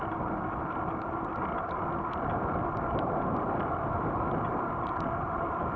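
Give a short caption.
Bicycle riding along an asphalt road, heard from the bike: steady tyre and wind noise.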